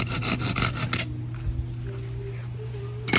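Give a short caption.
Small hand pruning saw cutting through a thin branch in quick back-and-forth strokes. It comes in three spells.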